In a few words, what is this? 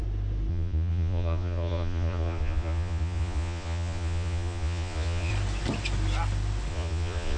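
outboard motor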